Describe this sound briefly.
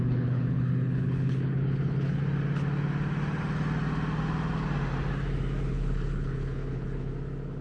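A car driving past on the road: its engine hum and tyre noise build.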